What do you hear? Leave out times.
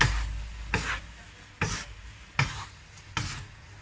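Wooden spatulas knocking against a non-stick wok while noodles are tossed and stirred.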